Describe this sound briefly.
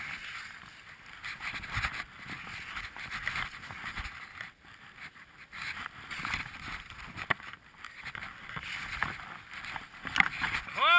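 Skis hissing through deep powder snow, swelling and fading with each turn.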